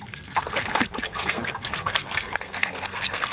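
Water splashing and sloshing in a plastic basin as a hand swishes a muddy plastic toy animal through it to rinse it: an irregular run of small splashes and drips.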